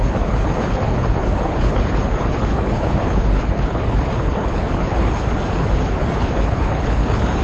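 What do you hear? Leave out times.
E-flite Opterra flying wing in flight, heard from its onboard camera: a steady rush of air over the microphone mixed with its brushless electric motor and propeller running.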